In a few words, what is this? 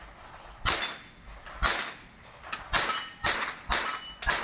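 pistol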